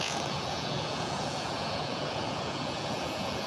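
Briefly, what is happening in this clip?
Steady jet aircraft engine noise across an airport apron, holding at an even level throughout.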